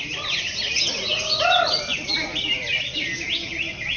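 Cucak ijo (green leafbird) singing a fast, continuous run of high chirps and twitters, with a short lower whistled note about one and a half seconds in.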